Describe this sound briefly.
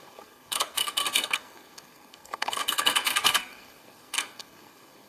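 Guinea pig drinking from a ball-valve water bottle: the metal spout clicks and rattles rapidly as the animal licks and pushes the ball, in about a dozen short bouts with brief pauses between.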